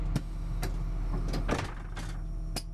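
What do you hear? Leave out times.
School bus diesel engine idling steadily.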